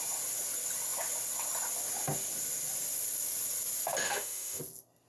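Kitchen tap running steadily into the sink while dishes are washed, with a light knock and then a louder clatter of dishware, before the water is shut off suddenly about four and a half seconds in.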